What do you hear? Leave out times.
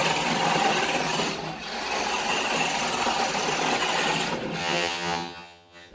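WPL D12 RC kei truck's small electric motor and gears whining under throttle as its tyres scrub and slide on a hardwood floor while drifting, dropping out briefly several times as the throttle is let off.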